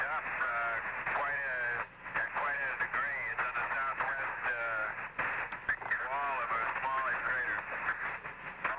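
Voices over a narrow, tinny radio link, with clicks and crackle of static: Apollo 11 air-to-ground voice transmissions.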